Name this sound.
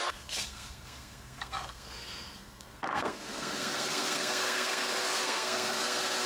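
router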